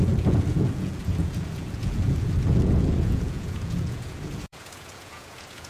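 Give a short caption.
Steady heavy rain hissing.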